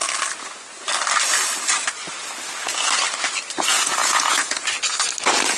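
Rustling and crinkling of heavy winter clothing and mittens as an angler pulls on his mittens and moves out of an ice-fishing tent, with scattered small clicks and a short wavering pitched sound near the end.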